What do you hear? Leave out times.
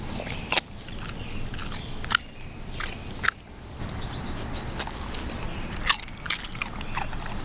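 An animal biting and chewing a fresh raw radish, with many short, sharp crunches.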